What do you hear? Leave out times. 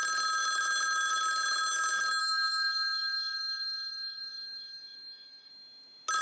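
Western Electric 2500 desk telephone's bell ringing on a test ring cycle.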